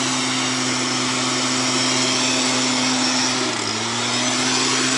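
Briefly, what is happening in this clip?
Stihl backpack mist blower's two-stroke engine running at low revs.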